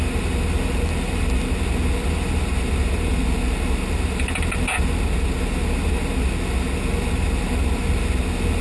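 Muffled, steady low rumble of an off-road 4x4 vehicle running, with a short cluster of sharp clicks about four and a half seconds in.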